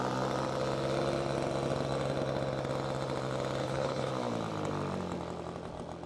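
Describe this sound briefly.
Small piston engine of an RC model airplane running steadily with a high, even buzz.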